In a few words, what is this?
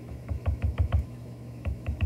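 tapping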